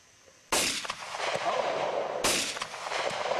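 Two rifle shots about a second and three-quarters apart, each followed by a long rolling echo that fills the gap after it.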